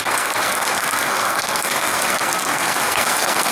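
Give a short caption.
Steady, light rain-like patter of falling wet snow.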